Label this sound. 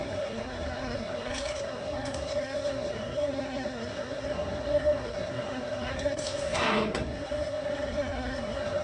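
welder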